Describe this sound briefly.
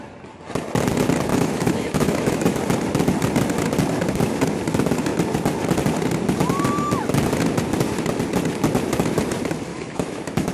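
Aerial fireworks display: shells bursting in a dense, continuous crackle and banging.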